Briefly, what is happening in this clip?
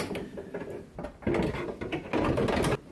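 Clanking and rattling of a Citroën Berlingo's power-window regulator, its metal rails and cables knocking and scraping against the door's inner sheet metal as it is worked loose and out through the access hole, in irregular bursts.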